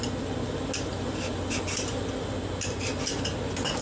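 Vegetable peeler scraping skin off a potato in short strokes, roughly one a second, with a quicker cluster of sharper clicks near the end.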